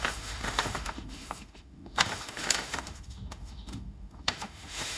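A folded paper instruction leaflet and warranty card being unfolded and handled, with irregular crisp rustles and sharp paper snaps.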